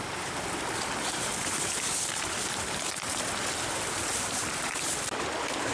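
Leaves and branches of dense shrubs rustling as people push through the thicket, with scattered small snaps and cracks; the rustling grows louder over the first couple of seconds.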